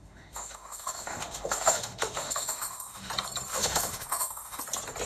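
Quick, irregular clattering and knocking of a cat playing on a wooden floor, paws and toys striking the boards, starting about half a second in.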